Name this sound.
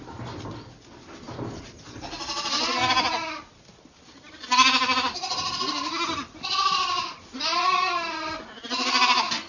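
lamb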